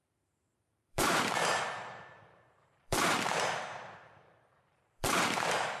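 IWI X95 bullpup rifle firing three aimed single 5.56 shots about two seconds apart, each crack trailing off over a second or so.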